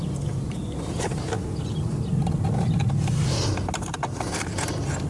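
Steady low rumble, with a few sharp clicks about four seconds in from hand work with tools and wires at the septic control box's terminal strip.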